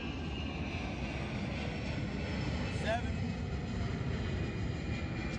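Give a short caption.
Aircraft passing overhead: a loud, steady rumble with a whine that falls slowly in pitch.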